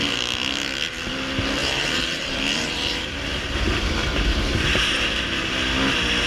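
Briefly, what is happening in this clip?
Dirt bike engine revving up and down over and over as the rider accelerates, shifts and rolls off through the corners, over a steady rush of wind noise.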